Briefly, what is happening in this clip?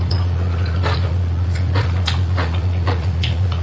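Soft, scattered clicks and smacks of people eating with their hands and chewing, over a steady low hum.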